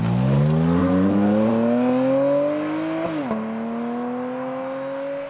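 Porsche 718 Cayman GT4 RS's naturally aspirated 4.0-litre flat-six accelerating hard as the car drives past. The engine note climbs steadily, drops at one quick PDK upshift about three seconds in, then climbs again more slowly and gets quieter near the end as the car goes away.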